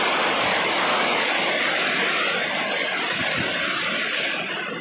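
Heavy rain pouring down, a loud steady rush of noise that eases slightly toward the end.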